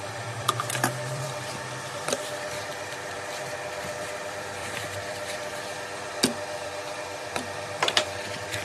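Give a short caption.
Industrial sewing machine stitching leatherette backed with fabric.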